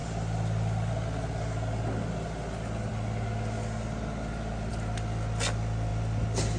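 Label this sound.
vehicle engine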